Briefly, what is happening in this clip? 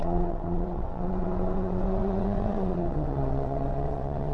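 Mercedes SLK R170's engine with an aftermarket exhaust, heard from inside the cabin under hard acceleration.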